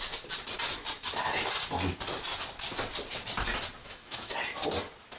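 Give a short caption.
A small dog moving about on a wooden floor.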